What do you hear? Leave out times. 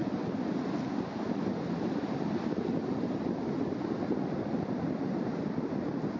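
Steady rush of surf breaking and washing up a sandy shore, with wind.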